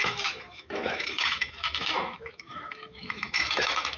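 Steel motorcycle spokes clicking and clinking against one another and against the drum hub as they are pushed one by one through the hub's spoke holes, in irregular short clusters with brief scraping.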